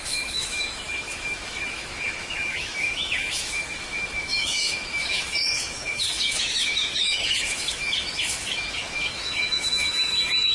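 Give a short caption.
Forest birdsong: scattered high chirps and whistles over a steady high tone.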